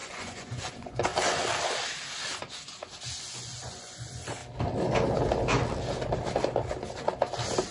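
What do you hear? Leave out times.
Paint-pour spinner turning a freshly poured tile.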